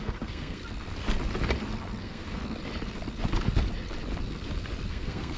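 Mountain bike riding down a soaked, muddy trail: the tyres rush through the wet ground and the bike rattles, with several sharp knocks over bumps, and wind blows over the microphone.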